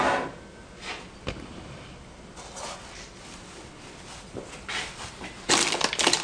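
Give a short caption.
Kitchen handling sounds: a linen cloth rustled, an aluminium pizza peel set down on the counter with a few soft knocks, and a hand rubbing flour across the peel's metal face.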